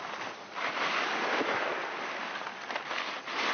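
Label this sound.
leaf sweeping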